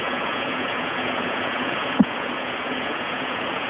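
Steady static hiss on the Soyuz space-to-ground radio loop between transmissions, with a single short click about two seconds in.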